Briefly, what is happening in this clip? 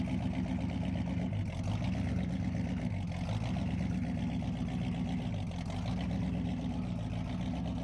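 Classic Riva wooden runabout's inboard engine running at low revs, a steady low-pitched note, fading gradually as the boat pulls away.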